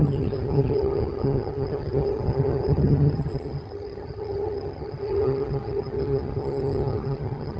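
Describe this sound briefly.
Insects chirring steadily, a fine pulsing buzz.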